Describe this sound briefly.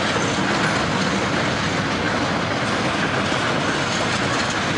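Freight train of open-top gravel hopper cars rolling past at steady speed: steel wheels running on the rail with a continuous rumble and the clickety-clack of wheels over rail joints.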